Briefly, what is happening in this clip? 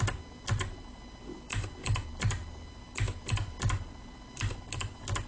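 Kailh Box Navy clicky keyboard switches pressed over and over, fitted with keycaps and O-rings in a foam-dampened keyboard.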